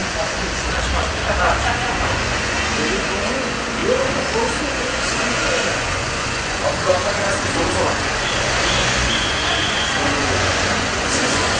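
A motor vehicle's engine running as a low steady rumble, with indistinct voices in the background.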